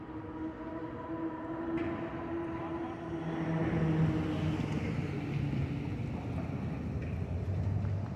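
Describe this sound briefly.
City street traffic.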